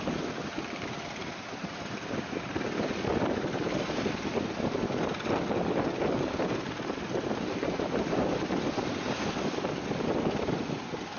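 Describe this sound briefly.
Wind buffeting the microphone over the wash of sea surf, rising and falling in gusts.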